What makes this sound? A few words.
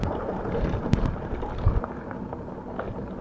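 bicycle tyres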